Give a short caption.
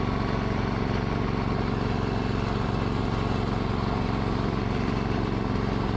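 Gas two-stage snowblower running steadily under load as it clears snow and throws it out the discharge chute.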